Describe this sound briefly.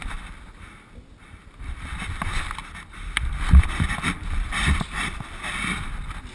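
Rubbing and rustling noise from a GoPro strapped to a dog's back as the dog moves about, with a few sharp knocks from the camera and mount.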